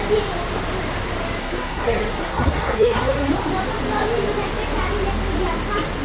Fontibón, Bogotá, Colombia - About to rain
11 May 2013, ~17:00